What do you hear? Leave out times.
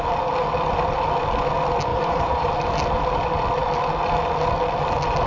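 Steady rush of wind over a bike-mounted action camera, with road-bike tyres humming on asphalt while riding at speed.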